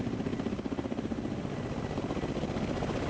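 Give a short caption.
Kamov Ka-52 attack helicopter hovering low, its coaxial rotors chopping in a fast, steady beat.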